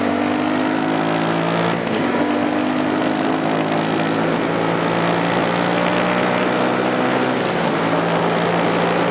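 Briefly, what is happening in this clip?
Motorcycle engine heard from the saddle.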